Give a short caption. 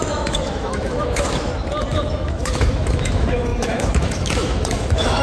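Badminton play on an indoor wooden court: rackets striking the shuttlecock and players' shoes hitting and scuffing the floor, heard as many short, sharp clicks and knocks scattered throughout, over a background of voices in the hall.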